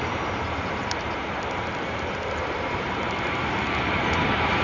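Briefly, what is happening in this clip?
Boeing 737-800's twin CFM56-7B turbofan engines at takeoff power during the takeoff roll.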